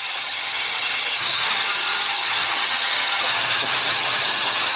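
Corded Skil circular saw cutting across the ends of wooden deck boards in one long continuous pass: a steady high motor whine with the blade rasping through the wood.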